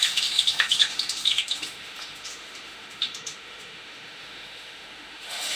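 Hot oil in a steel kadai sizzling and crackling around a freshly dropped medu vada, easing off after a couple of seconds. It flares up again near the end as another vada goes into the oil.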